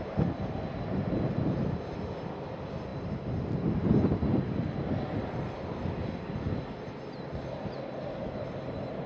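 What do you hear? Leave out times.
Jet aircraft engine noise carrying across the airport, a steady rumble with a faint constant high whine. Wind gusts buffet the microphone, making the low rumble surge unevenly.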